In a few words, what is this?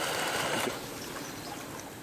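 gas stove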